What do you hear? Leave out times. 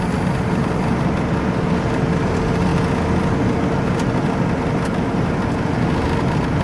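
A van driving at steady speed on a road, heard from inside the cab: a steady drone of engine and tyre noise, with a faint steady whine.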